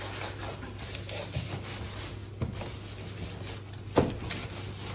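A wipe rubbing and scrubbing over the surface of a cardboard box, cleaning it, with a few light knocks as the box is handled; the loudest is a knock about four seconds in.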